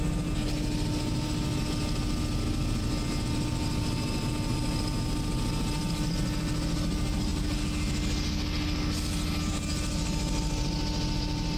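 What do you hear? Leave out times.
Robinson R66 helicopter in cruise flight, heard from inside the cabin: the Rolls-Royce RR300 turboshaft engine and rotor make a loud, steady din, a deep rumble with a constant hum over it.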